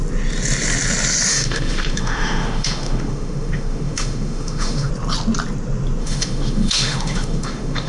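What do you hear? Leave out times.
Close-up chewing of crispy fried chicken, wet mouth sounds broken by many short crunches and clicks of the breading.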